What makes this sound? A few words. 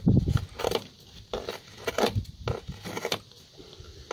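tape removal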